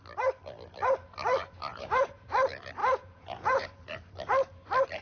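An animal calling in short, loud, pitched cries, about two and a half a second, very regular.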